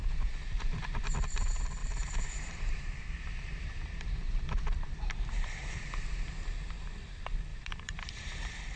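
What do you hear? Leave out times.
Wind buffeting the camera microphone in a steady low rumble, with small waves lapping on a sand and shell beach and scattered light clicks.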